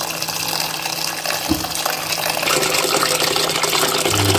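Tap water pouring in a steady stream into a metal pot of boiled bamboo shoot slices, filling it with cold water to soak them; the splashing grows fuller about three seconds in. A single light knock about two seconds in.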